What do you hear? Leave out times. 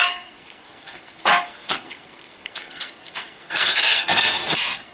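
Ragdoll cat crunching dry kibble from a plastic bowl.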